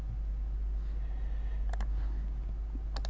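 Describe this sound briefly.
A few scattered clicks from a computer mouse and keyboard, some in quick pairs, over a low steady hum.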